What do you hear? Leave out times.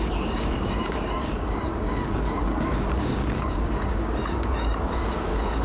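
Birds calling.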